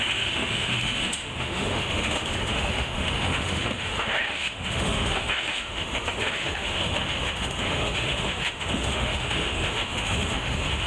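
Steam locomotive heard from its cab while on the move: a loud, steady rush of steam noise with scattered knocks and clanks.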